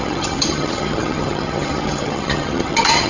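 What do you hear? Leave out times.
Metal spoon clinking against a glass bowl and frying pan while raw chicken strips are scooped into the pan.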